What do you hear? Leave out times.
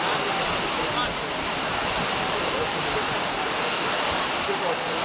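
Heavy rain falling as a steady, unbroken rush, with the indistinct chatter of a crowd underneath it.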